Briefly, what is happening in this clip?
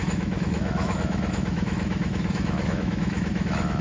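Engine of a water-well drilling rig running steadily at an even speed, a constant low drone.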